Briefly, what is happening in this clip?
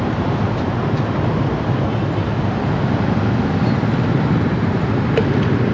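Steady street traffic noise: a continuous low rumble of engines and tyres.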